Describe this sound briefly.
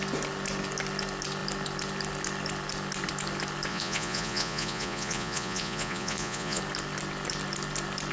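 Domestic cat lapping water from a sink basin.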